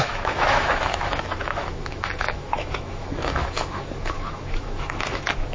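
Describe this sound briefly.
A metal spoon scraping and scooping through crunchy pink and green food in a bowl, with crunching bites and chewing.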